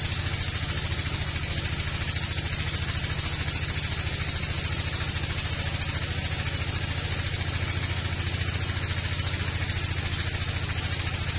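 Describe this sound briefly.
Band sawmill running steadily as its blade cuts lengthwise through a teak log: an unbroken low drone with a hiss above it.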